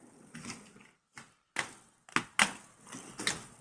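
A string of sharp, irregular clicks and knocks, after a short stretch of near silence a little over a second in.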